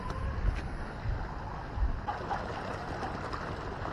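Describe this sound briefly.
Steady outdoor background hiss.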